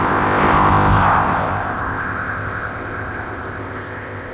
Lithuania, Siaudiniai, high voltage wires and traffic
crackling high voltage wires and traffic on the road